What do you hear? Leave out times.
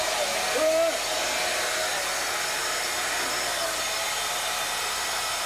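Small two-stroke chainsaws running, a loud, steady engine noise that holds throughout, with rising and falling pitched sounds over it.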